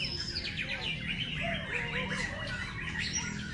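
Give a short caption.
Several caged white-rumped shamas (murai batu) singing at once: a dense, overlapping stream of whistled phrases and rapid notes.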